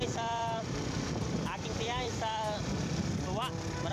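Riding on a motorcycle: a steady rumble of engine and wind noise on the microphone, with a man's voice calling out in short phrases over it.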